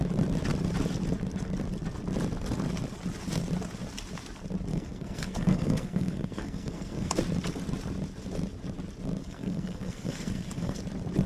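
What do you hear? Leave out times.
Riding an electric fat-tyre mountain bike along a dirt trail: wind buffets the microphone over steady tyre and drivetrain noise, with scattered knocks and rattles from bumps.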